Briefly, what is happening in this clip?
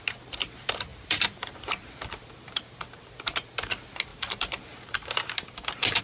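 Typing on a computer keyboard: irregular key taps, with a handful of louder, sharper keystrokes scattered through.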